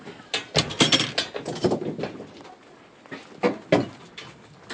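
Irregular knocking, clicking and rattling of hardware being handled, in a busy cluster about a second in and a shorter one just before four seconds.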